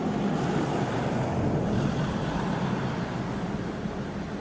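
Class 66 diesel locomotive, with its EMD two-stroke V12 engine, approaching from a distance: a low, steady engine drone mixed with wind rumble on the microphone.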